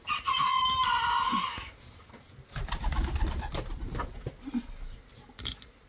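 Birds calling, with a pitched call of about a second near the start and a few short low coos. A low rumble comes in midway.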